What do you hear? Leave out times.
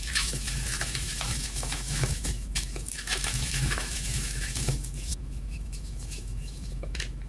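Blocks of chalk being crushed and crumbled by hand in a tub of loose chalk powder.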